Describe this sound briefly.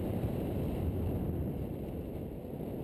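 Wind buffeting the microphone at an open car window while driving slowly, over the car's road noise.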